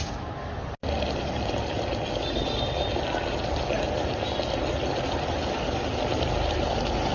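Steady watery hiss from a 9Barista espresso maker heating on an electric hot plate, as the water in its boiler comes up toward the boil before any coffee has come through. The sound breaks off for an instant about a second in.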